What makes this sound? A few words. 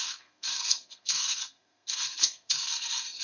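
servo motor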